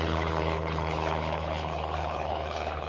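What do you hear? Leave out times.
Cessna 172's single piston engine and propeller at full power on the takeoff roll and climb-out.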